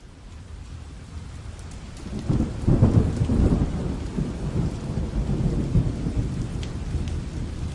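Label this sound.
thunderstorm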